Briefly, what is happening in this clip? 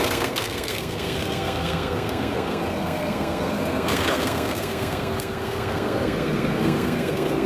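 Workhorse upright vacuum cleaner running steadily over carpet, crackling as it picks up grit and dry debris, with a few sharp cracks.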